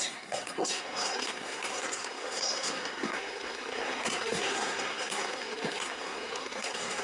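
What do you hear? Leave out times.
Close-miked crunching and chewing of pieces of a fired clay pot.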